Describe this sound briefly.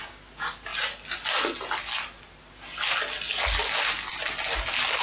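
Plastic mailer bag and bubble-wrap packaging crinkling and rustling as a package is torn open and unwrapped by hand, with irregular sharp crackles throughout.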